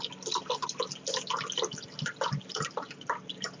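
Red-wine sangria poured from a bottle into a drinking glass: a run of irregular glugs and splashes as the glass fills.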